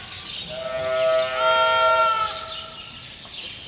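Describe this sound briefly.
Sheep bleating: a few drawn-out bleats, one overlapping the next.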